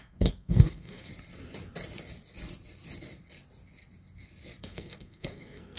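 Small metal jewelry being handled on a tabletop: chains and charms clinking and rustling. A few sharper clicks come in the first second and again near the end, with soft rustling between.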